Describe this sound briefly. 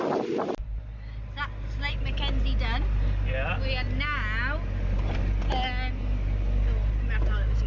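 Inside a moving 4x4's cabin: a steady low engine and road drone.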